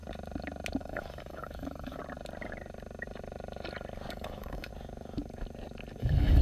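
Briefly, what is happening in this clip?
A diver's breathing regulator underwater.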